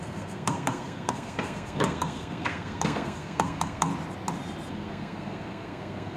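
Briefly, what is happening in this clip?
Pen tip tapping and scratching on a writing board as a line of words is handwritten, a quick irregular run of sharp ticks.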